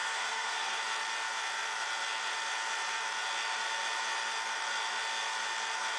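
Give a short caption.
Electric motor of golf-club ferrule grinding machinery running steadily: a continuous, unchanging whine with a strong steady tone over a hiss.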